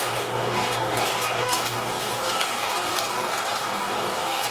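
Electric MEAT! Your Maker #32 meat grinder running with a steady motor hum. Its auger crunches wooden pencils through the plate, with irregular sharp cracks and snaps throughout.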